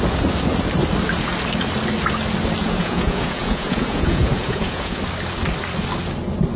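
Steady rain with a low rumble of thunder dying away, the rain thinning out near the end.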